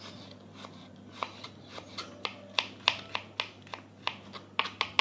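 Kitchen knife slicing peeled garlic cloves on a plastic cutting board: a run of light taps as the blade meets the board, about three a second, coming quicker near the end.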